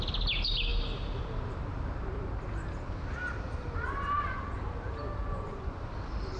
ratingen west, siedlungsinnenhof
atmo in einem innenhof des siedlungskomplexes ratingen west - 10min - viertelstündige flugzeugüberflüge
soundmap nrw:
social ambiences/ listen to the people - in & outdoor nearfield recordings
erfurter strasse, siedlungsinnenhof